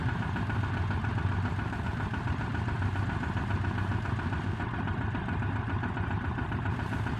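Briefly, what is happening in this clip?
A two-wheel walking tractor's single-cylinder diesel engine running steadily.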